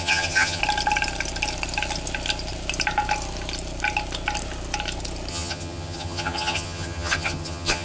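Hot frying grease crackling quietly, with small scattered pops.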